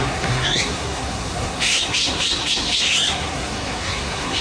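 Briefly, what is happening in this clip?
Azure-winged magpies calling faintly: a couple of short rising calls.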